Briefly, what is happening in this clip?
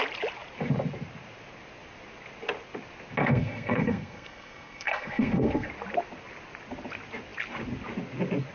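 Hand-paddling a narrow wooden boat.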